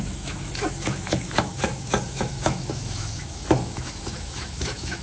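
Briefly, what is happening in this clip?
Water spraying from a kitchen faucet's spray head onto a whole fish on a plastic cutting board, with runs of quick scraping strokes as a cleaver scales the fish under the stream.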